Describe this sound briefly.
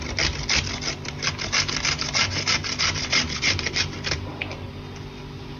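Bottle gourd being grated on a stainless steel box grater.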